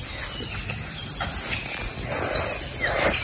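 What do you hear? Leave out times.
Steady high-pitched chorus of insects in tropical grassland.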